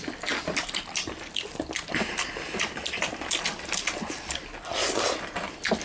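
Close-miked eating sounds: irregular wet clicks and squishes of hands mixing rice with daal, along with chewing and lip smacking.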